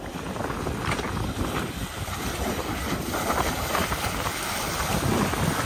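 Wind buffeting the microphone over the rush and splash of water under a windsurf board moving across the water.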